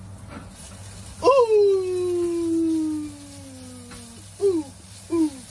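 A man's voice singing one long note that slides slowly downward, then a run of short falling notes about every two-thirds of a second. A faint steady sizzle comes from potatoes frying in a skillet underneath.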